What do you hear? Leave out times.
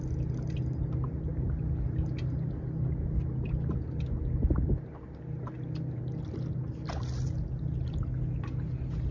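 Lake water lapping and slapping against the hull of a bass boat, under a steady low hum.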